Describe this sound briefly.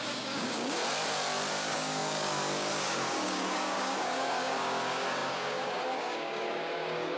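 Drag-racing car engines, including a supercharged drag car, revving hard and running at full throttle, the pitch climbing and falling.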